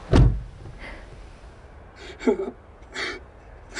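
A heavy thump about half a second in, then three short, sharp gasping breaths from a person, each about three-quarters of a second apart.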